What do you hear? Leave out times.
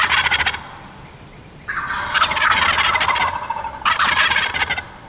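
Wild turkey gobbling over and over.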